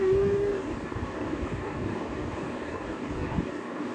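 A young child's brief, steadily held 'ooh'-like hum, about half a second long just after the start, over steady low room noise.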